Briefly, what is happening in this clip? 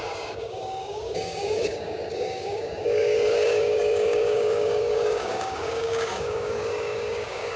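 Remote-control wheel loader running.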